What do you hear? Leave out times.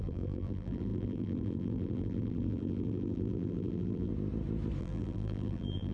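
Kawasaki Z800's inline-four engine running at low road speed, holding a steady low rpm for most of the time.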